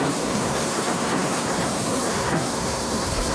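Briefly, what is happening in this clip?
Steam locomotive heard from its cab: a steady hiss of steam over the noise of the running engine.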